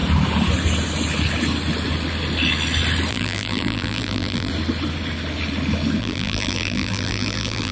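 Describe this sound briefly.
Caterpillar motor grader's diesel engine running steadily as it grades the dirt.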